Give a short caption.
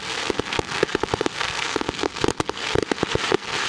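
Fireworks going off close by in a rapid, unbroken barrage.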